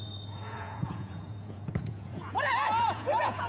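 A football kicked hard from a free kick: one sharp thud about one and a half seconds in, with a smaller thump a second before it. A low steady hum runs underneath, and a man's voice comes in near the end.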